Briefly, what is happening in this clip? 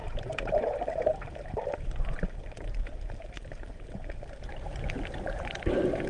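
Underwater sound through a camera's waterproof housing.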